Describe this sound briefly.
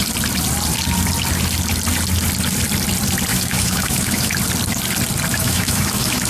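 Water from a watering-can fountain spout falling in thin streams into a shallow clear party tray: a steady trickling splash with fine droplet patter. A low steady hum runs beneath it.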